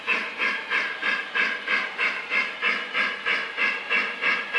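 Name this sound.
model train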